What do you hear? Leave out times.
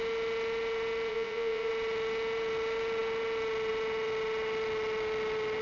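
Electric motor and pusher propeller of an XUAV Skysurfer at steady cruise throttle.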